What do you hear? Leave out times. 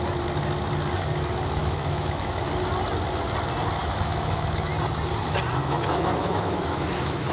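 Demolition derby cars' engines running in a steady low rumble.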